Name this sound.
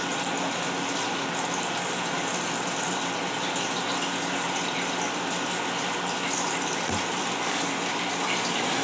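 hum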